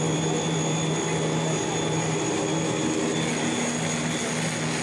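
Snack-food extruder and processing-line machinery running: a steady motor drone with a constant low hum and a faint high whine over it.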